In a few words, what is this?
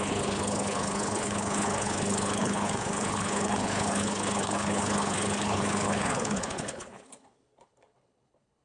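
lawn mower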